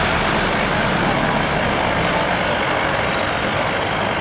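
Jet engines of a landing Boeing 777 airliner, heard as a steady rush of noise as it touches down and rolls along the runway, with a faint high whine falling in pitch over the first few seconds.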